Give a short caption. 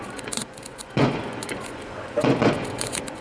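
Fireworks going off.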